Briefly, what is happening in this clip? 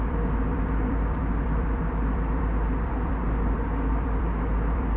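Steady cabin drone of an Airbus A321neo in flight at cruising altitude: engine noise and rushing airflow heard from inside the cabin, with a steady hum running through it.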